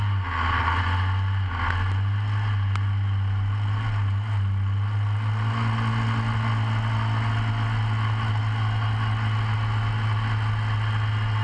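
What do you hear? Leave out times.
Short course off-road kart's engine running at a fairly steady pitch while racing, heard from inside the cockpit, with a thin whine riding above it for much of the time. The note dips briefly a few times, with knocks.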